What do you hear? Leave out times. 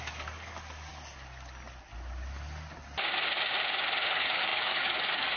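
Heavy KAMAZ diesel truck engines running off-road. First comes a deep engine rumble.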